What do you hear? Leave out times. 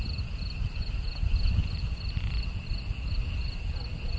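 Crickets chirping steadily.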